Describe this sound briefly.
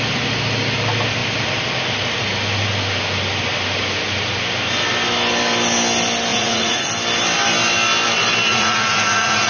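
Delta table saw running and ripping long wooden boards.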